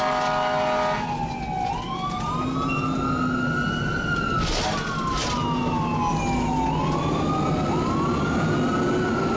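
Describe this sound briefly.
Fire engine siren wailing, its pitch sweeping up and down over and over, heard from inside the fire engine's cab over the truck's engine and road rumble.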